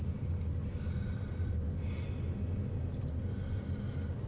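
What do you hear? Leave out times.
Car cabin road noise while driving slowly: a steady low rumble of engine and tyres heard from inside the car, with a few faint clicks now and then.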